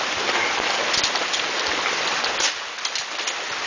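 Two sharp shots from a .22 CO2 pellet pistol fired empty, a little over a second apart, to load the power valve after a fresh CO2 cartridge. Steady rain falls throughout.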